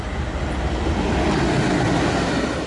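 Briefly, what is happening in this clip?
Indian Railways locomotive running light, passing close by at speed.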